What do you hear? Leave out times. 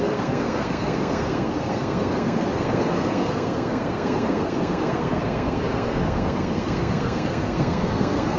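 Rough sea surf breaking and churning against a rocky shore: a steady, dense rush of water that keeps up without pause.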